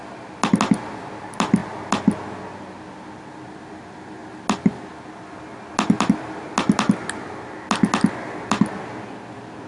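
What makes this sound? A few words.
computer keyboard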